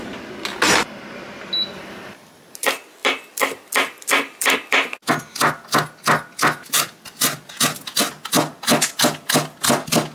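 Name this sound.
knife chopping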